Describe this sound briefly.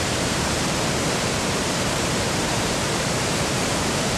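Steady loud rushing of a large waterfall, water pouring down many tiers.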